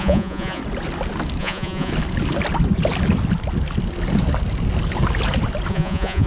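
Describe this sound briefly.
Water lapping and splashing against a kayak's hull, with wind rumbling on the microphone and frequent small ticks and splashes throughout.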